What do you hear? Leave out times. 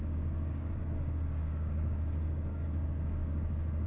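John Deere 8310 tractor's diesel engine running steadily, a strong low hum, as the tractor pulls a box scraper through snow.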